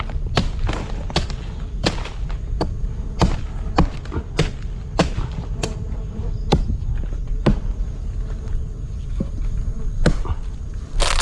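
Repeated sharp chopping strikes into the wood of a dead coconut trunk, splitting it open to reach a stingless-bee nest inside, coming about every half second to second with a pause near the end. A faint insect buzz goes on underneath.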